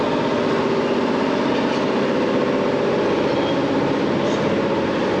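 Steady background hum and rumble with no sudden events, the kind of even mechanical drone heard in a market hall or near traffic.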